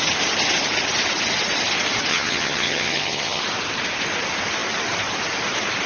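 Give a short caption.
Steady rush of a swollen mountain stream or torrent running in spate after heavy rain.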